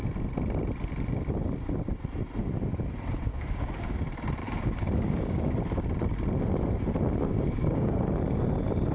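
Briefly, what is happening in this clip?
A vehicle running along a dirt trail: engine and road noise mixed with wind buffeting the microphone, holding steady.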